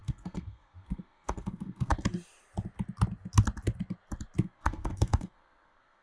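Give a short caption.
Typing on a computer keyboard.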